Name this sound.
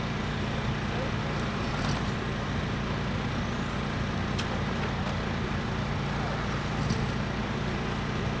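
RC car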